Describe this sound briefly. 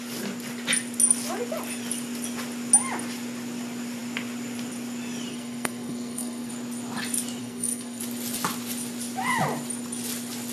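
Small long-haired dog whining and yipping in play, a few short calls that rise and fall in pitch.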